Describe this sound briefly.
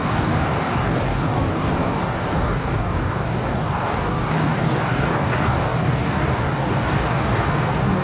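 Engines running steadily: a low, even hum from the pickup and boat at the launch ramp, with no change in pace.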